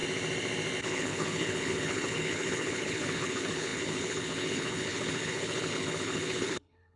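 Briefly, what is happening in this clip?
Small electric spice grinder's motor run in several short pulses.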